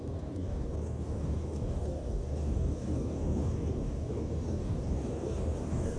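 Wind buffeting the microphone over the steady wash of breaking surf, a dense low rumble that grows slightly louder.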